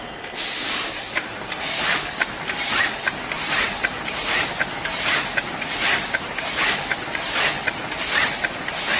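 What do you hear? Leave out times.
Automatic packaging machine running.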